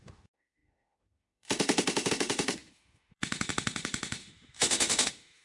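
Belt-fed machine gun firing three bursts of rapid shots: a burst of just over a second, a slightly shorter one, then a short half-second burst near the end.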